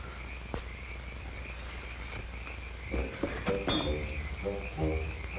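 Frogs croaking in a quick repeating run of calls that starts a little past halfway, over a constant high-pitched chirring of night creatures, with a few sharp clicks.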